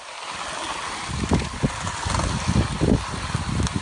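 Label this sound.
wind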